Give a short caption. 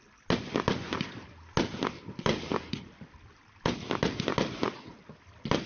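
Fireworks display.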